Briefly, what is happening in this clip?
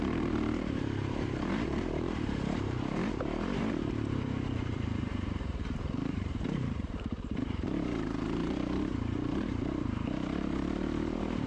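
Yamaha dirt bike engine under load on a woods trail, heard on board; the revs keep rising and falling with the throttle, with a few brief dips.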